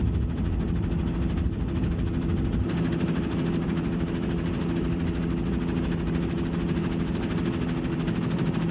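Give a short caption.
Helicopter engine and rotor drone heard from on board.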